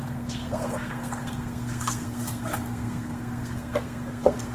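Small water drips and light splashes in a bucket, with a few soft clicks, as a cleaning rod is worked down an air rifle barrel while rinsing it out after bluing. Two sharper ones come about four and four and a half seconds in. A steady low hum runs underneath.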